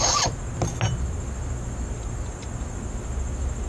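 A hand file rasping once across the cut of a brass key blank, taking a little more depth off the first cut while impressioning a key. About a second in comes a single sharp click as the file is set down on the wooden rail.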